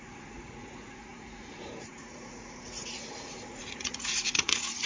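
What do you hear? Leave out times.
Paper rustling as the pages of an old instruction booklet are handled and turned.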